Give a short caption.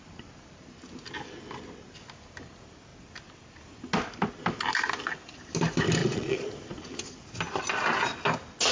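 Small clicks, knocks and rubbing from a JBL Go 2 speaker's plastic housing and circuit board being handled and worked with a screwdriver during reassembly.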